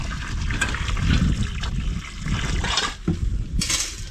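Running water, a steady hiss, with several short knocks in the second half.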